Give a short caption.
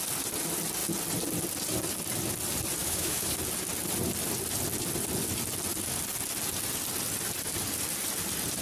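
Rain falling steadily in a thunderstorm.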